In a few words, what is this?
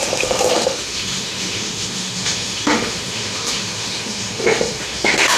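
pouring water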